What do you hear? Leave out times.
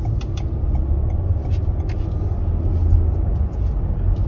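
Steady low rumble of a car driving, heard from inside the cabin: engine and road noise, with faint clicks now and then.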